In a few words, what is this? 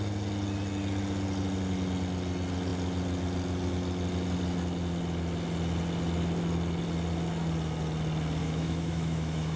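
fire pump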